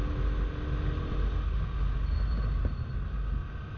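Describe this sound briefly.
Bajaj Pulsar RS200 single-cylinder engine running while the motorcycle rides along, under heavy wind rumble on the microphone.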